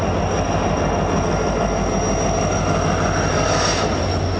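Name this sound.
freight train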